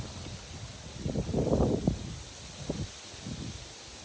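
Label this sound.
wind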